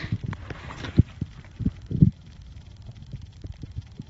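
Handling noise from the camera: a few irregular, muffled low thumps and light clicks as fingers shift against the body near the microphone, over a faint hum.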